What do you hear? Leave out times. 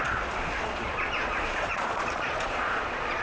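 A large flock of crows calling as it flies over: many short, overlapping caws that drop in pitch.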